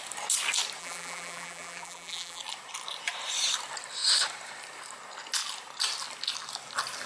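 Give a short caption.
Close-miked eating of Samyang fire noodles: wet slurping and chewing, with a handful of sharp mouth clicks and smacks spread through.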